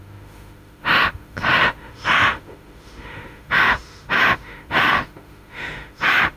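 A baby's quick, forceful breaths, huffing in sets of three about half a second apart with short pauses between: excited heavy breathing.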